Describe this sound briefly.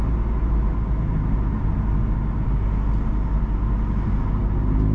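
BMW M3 F80's S55 twin-turbo straight-six with an M Performance exhaust, pulling under acceleration.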